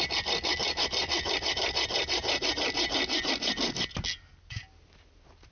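Hand bow saw cutting through a dry poplar branch with rapid, even back-and-forth strokes, stopping abruptly about four seconds in as the cut goes through. A light knock follows just after.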